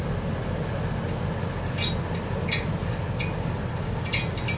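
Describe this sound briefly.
Hammer blows and metal clinks on a steel bearing mold fixture as it is worked loose from a freshly poured babbitt bearing.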